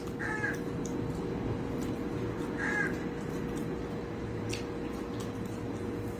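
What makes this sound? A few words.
bird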